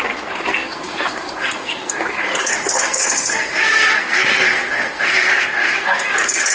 Chem. des Ronferons, Merville-Franceville-Plage, France - Gooses and ducks
Gooses and ducks, Zoom H6
Normandie, France métropolitaine, France, 17 January 2022